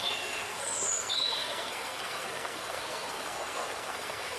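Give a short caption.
Steady rush of flowing water.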